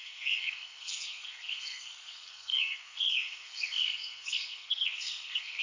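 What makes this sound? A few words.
birds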